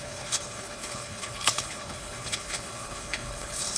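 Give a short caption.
Old household expanding spray foam, the Great Stuff kind, crunching and crackling as it is picked out by hand from around a boat's fuel tank. It comes as a few separate scratchy crackles.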